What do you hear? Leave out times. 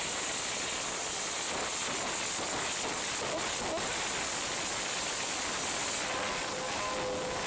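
Andrea Moda S921 Formula 1 car's engine firing up on an external starter.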